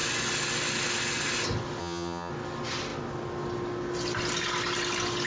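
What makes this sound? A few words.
kitchen faucet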